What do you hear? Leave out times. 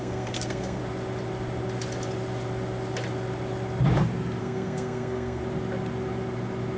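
Daewoo microwave oven running with a steady electrical hum while it heats an aerosol can of Dermoplast spray.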